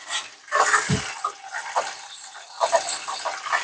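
Pink RV antifreeze running from a kitchen faucet into a stainless-steel sink in irregular spurts and gurgles as the camper's water lines are flushed out with the water pump.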